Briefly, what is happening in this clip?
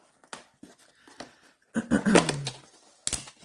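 Cardboard kit box being handled as a rolled canvas is slid out of it.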